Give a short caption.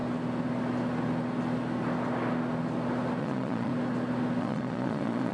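Single-engine light aircraft's engine and propeller droning steadily, heard inside the cabin.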